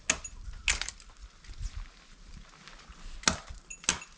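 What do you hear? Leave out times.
Dry dead branches snapping as they are broken off by hand: about fifteen sharp cracks at irregular intervals.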